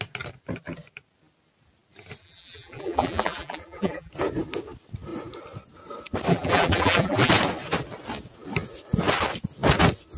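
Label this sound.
footsteps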